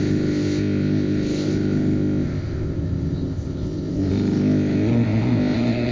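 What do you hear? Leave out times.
Soft rustling and snapping of fern fronds being picked.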